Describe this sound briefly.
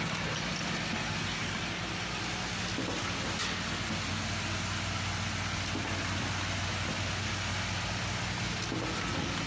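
Automatic cosmetics production-line machinery running: a steady mechanical hum with many short clicks and clacks from the moving parts.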